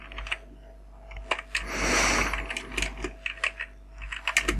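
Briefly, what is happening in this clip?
Typing on a computer keyboard.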